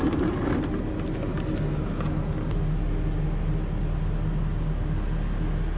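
Steady low engine drone of a ship's machinery heard on deck, with a few light clicks of handling in the first couple of seconds.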